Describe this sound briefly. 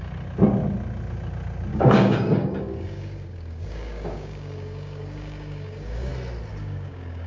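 Liebherr L508 Compact wheel loader's diesel engine running, its pitch rising and falling as the machine moves and works.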